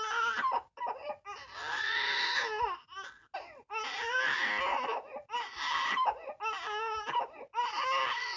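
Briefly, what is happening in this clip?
Young baby crying in repeated wailing bouts with short breaths between them.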